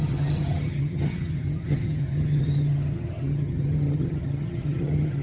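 Many motorcycle engines running together as a column of bikes rolls slowly past at low revs, a loud continuous mass of engine notes, some rising and falling as riders work the throttle.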